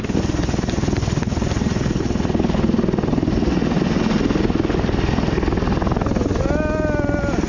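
Military rotorcraft hovering close by: heavy, steady rotor chop with engine noise, the downwash of a fast-rope insertion. A short shouted call cuts through near the end.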